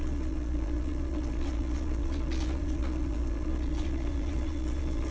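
Pot of noodles boiling on the hob: a steady hum under scattered faint ticks and clicks, with a small knock at the very start.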